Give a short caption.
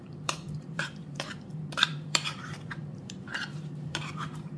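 Kitchen food-prep sounds.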